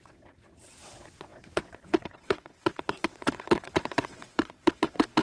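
A handheld berry scoop raked through wild blueberry bushes, making a run of irregular sharp clicks and snaps that start about a second in and come several a second.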